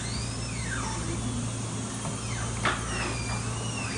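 Dental high-speed handpiece (dental drill) whining, its high pitch rising and falling several times, with a sharp click about two and a half seconds in. A low steady hum runs underneath.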